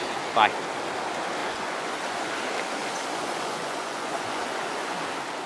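Shallow stream running over a stony bed: a steady rush of water.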